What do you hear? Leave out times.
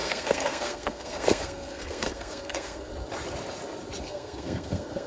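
Cast net being gathered up and loaded for a throw.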